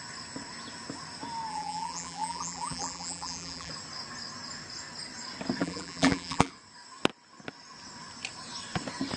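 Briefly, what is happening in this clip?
Clicks, knocks and light scraping of a Lansky knife-sharpening kit being handled: the metal clamp, its thumbscrew, the hone and guide rod knocking together, with a steady high-pitched chirring tone behind.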